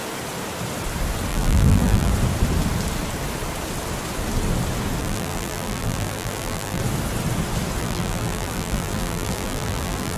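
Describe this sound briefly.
Heavy rain and rushing floodwater.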